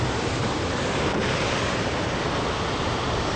Sound effects > Objects / House appliances
250629 Albi Belvédère du Pont Vieux - VR binoculars - MKE600
Subject : Foley recordings of the "binoculars" (actually a screen thing) in Albi. Date YMD : 2025 June 29 Sunday Morning (07h30-08h30) Location : Albi 81000 Tarn Occitanie France. Sennheiser MKE600 with stock windcover P48, no filter. Weather : Sunny no wind/cloud. Processing : Trimmed in Audacity. Notes : Tips : With the handheld nature of it all. You may want to add a HPF even if only 30-40hz.
City, 2025, 81000, MKE600, Shotgun-mic, tourist-googles, cling, Sunday, Albi, Occitanie, manipulation, Morning, clang, June, Hypercardioid, tourist-telescope, France, Tarn, Outdoor, Early-morning